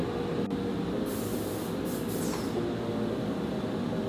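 SEMAC SM 1325R1B AL CNC nesting router running steadily while cutting a wooden panel, its spindle and dust extraction giving a constant mechanical drone with a steady hum. A hiss rises over it for about a second and a half, starting just over half a second in.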